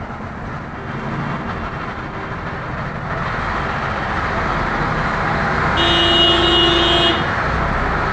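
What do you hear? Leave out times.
Congested street traffic heard from inside a small car: a steady low engine and traffic rumble.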